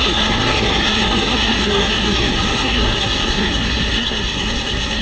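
Kubota B2650 compact tractor's three-cylinder diesel engine and its front-mount snowblower running steadily, fading smoothly as the tractor drives away.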